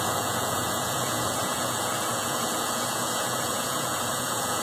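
Steady, even hiss of a running hydronic test rig: water flowing through the coil's pipework while a temperature control valve throttles the flow.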